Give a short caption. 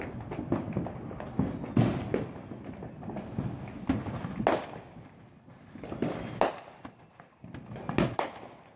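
Aerial fireworks shells bursting.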